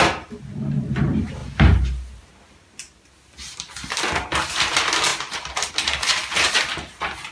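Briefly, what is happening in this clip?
Indoor handling sounds.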